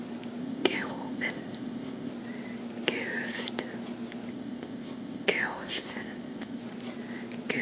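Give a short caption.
Soft whispering in short separate words or phrases, with pauses between them and a few small mouth clicks.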